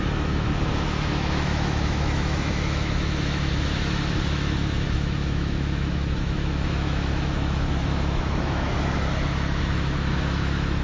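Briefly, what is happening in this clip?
Motorcycle engine running steadily, heard from the rider's seat over wind and road noise.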